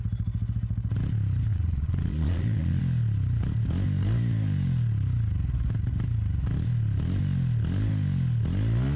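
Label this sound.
motorcycle engine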